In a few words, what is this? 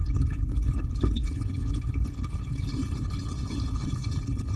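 washing machine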